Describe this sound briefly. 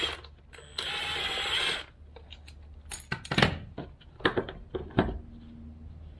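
Metal clinks and clatter of track bogie wheels, nuts and washers being handled.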